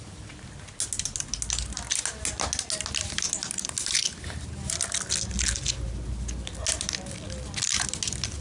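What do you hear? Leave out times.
Border Collie puppy scampering and pouncing on stone patio tiles while playing with a pine cone.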